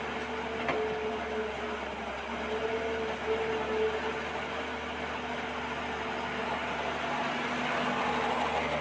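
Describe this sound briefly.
A toy RC excavator's small electric motors and gears whining steadily as it crawls on its tracks, over the hiss of shallow running water.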